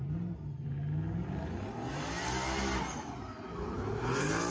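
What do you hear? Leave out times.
A car engine revving hard in a burnout pit.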